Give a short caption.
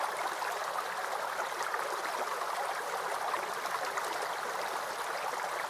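Steady rushing of flowing water: an even, unbroken noise that does not change.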